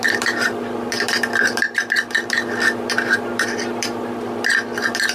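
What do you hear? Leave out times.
Metal spoon clinking and scraping against a can and a glass mixing bowl while coconut cream and condensed milk are added to beaten eggs.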